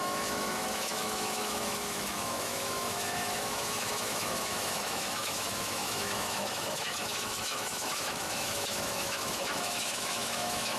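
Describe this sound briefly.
Becx HS75HR hydraulic hedge-trimmer head running on a compact loader's arm as it cuts through a hedge, a steady mechanical whir and hiss over the loader's engine.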